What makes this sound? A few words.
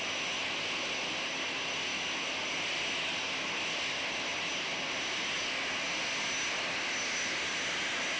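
jet engine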